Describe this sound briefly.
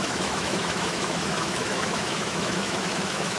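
Shallow creek water running and trickling steadily over rocks, with a few faint brief sounds on top.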